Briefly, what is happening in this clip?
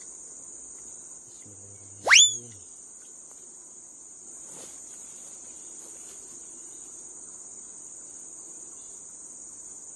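A steady, high-pitched chorus of insects, droning continuously.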